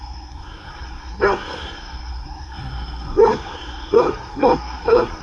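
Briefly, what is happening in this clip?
Basset hound barking at a deer: about fifteen short barks in uneven groups.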